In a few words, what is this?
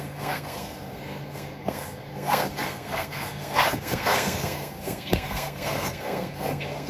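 cloth wiping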